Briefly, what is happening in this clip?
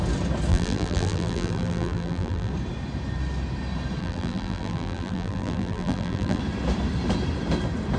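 Freight cars of a mixed freight train (covered hoppers, lumber flatcars, boxcars) rolling steadily past: a continuous low rumble of steel wheels on rail with repeated clickety-clack over the rail joints.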